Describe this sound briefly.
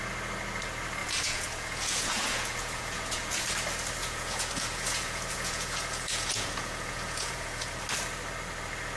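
An engine idling steadily.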